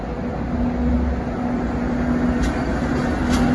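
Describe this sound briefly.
A Matterhorn Gotthard Bahn HGe 4/4 II electric rack locomotive hauls the Glacier Express slowly into the station. Its steady electric hum breaks off now and then over a low rumble that grows louder as it nears.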